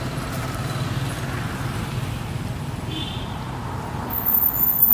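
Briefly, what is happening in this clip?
Steady low rumble of a running motor engine.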